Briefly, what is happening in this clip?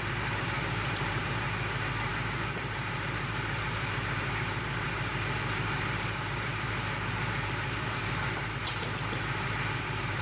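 A machine running steadily: a continuous low drone with a fast, even pulse.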